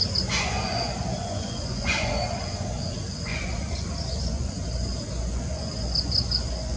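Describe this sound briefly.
Insects chirping in quick repeated high pulses over a low steady rumble.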